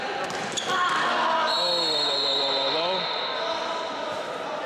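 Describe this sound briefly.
Futsal ball being kicked and bouncing on a gym floor in a few sharp knocks, amid players' shouts that echo around the sports hall.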